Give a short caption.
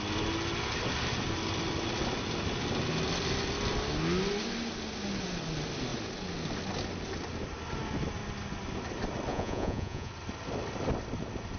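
Yamaha 433cc fan-cooled two-stroke snowmobile engine running, revved up and back down several times, its pitch rising and falling with each blip of the throttle.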